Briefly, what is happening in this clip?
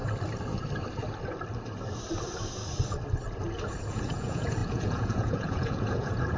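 Scuba regulator breathing heard underwater.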